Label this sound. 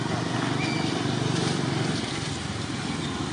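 vehicle engine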